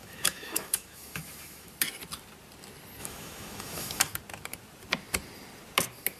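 Irregular small clicks and taps of metal parts and a screwdriver against plastic, as the metal kill switch and throttle linkage are worked into the plastic rear handle of a Stihl MS210 chainsaw.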